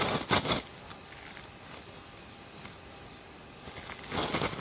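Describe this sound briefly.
Insects chirping steadily.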